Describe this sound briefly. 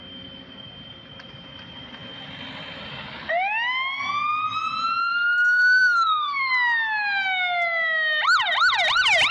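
Fire engine's engine running.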